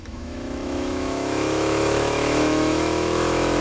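Carbureted Chevrolet LS1 V8 running under load on an engine dynamometer, its pitch climbing steadily from about half a second in and levelling off near the end: the first, easy dyno pull toward 4,000 rpm.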